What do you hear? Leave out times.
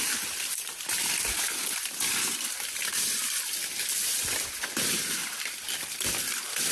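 Footsteps crunching through dry leaf litter and twigs, with branches rustling and cracking as people push through dense undergrowth; a busy, irregular crackle with no let-up.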